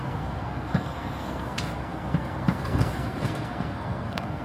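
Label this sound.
bus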